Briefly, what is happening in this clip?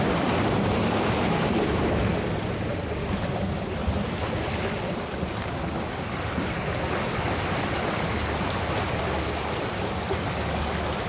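Sea waves breaking and washing over shoreline rocks.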